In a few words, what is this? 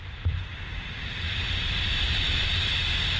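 wind noise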